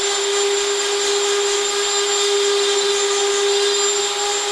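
Hand-held rotary tool running at a steady speed with a steady whine, its fine bit cutting into antler and quickly removing material with the edge of the bit in a raking motion.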